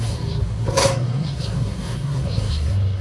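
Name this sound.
dog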